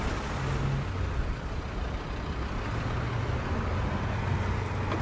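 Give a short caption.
Car doors being worked on a Land Rover Discovery 2.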